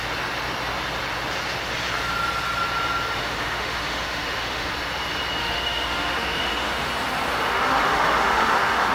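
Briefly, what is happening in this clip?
Loaded coal train pulling out under power behind BNSF diesel locomotives, a deep engine drone under the rumble of the cars, with steady high-pitched wheel flange squeal as the cars work around a curve.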